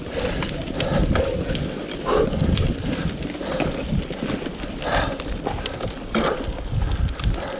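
Mountain bike riding over a bumpy, leaf-covered dirt trail: tyres rolling and crunching, the bike and its handlebar-mounted camera rattling, with irregular sharp knocks over bumps. The loudest knock comes about two-thirds of the way in.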